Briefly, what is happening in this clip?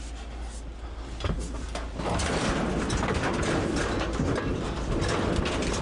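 Scrap metal being handled and moved: repeated clanks, rattles and knocks throughout, over a steady low rumble.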